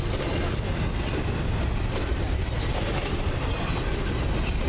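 Double-stack intermodal well cars of a freight train rolling steadily past: the continuous noise of steel wheels on the rails, with faint clicks as the wheels pass over joints.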